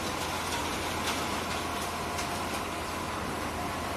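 Tractor-operated transit mixer running: the tractor's engine runs steadily under a steady whine, with a few light clicks.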